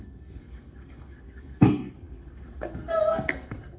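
A lull in the girls' laughter: a single sharp thump about one and a half seconds in, then a brief soft laugh.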